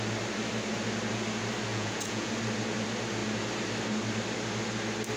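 Steady whirring noise with a low hum, of a running fan or similar small motor, with two faint clicks, one about two and a half seconds in and one near the end.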